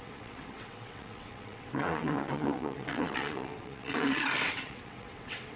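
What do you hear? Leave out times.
Metal clanking and scraping as a stack of test weights is set down on a steel diamond-plate floor scale and the hand truck's nose plate is pulled out from under them. It comes in two bursts.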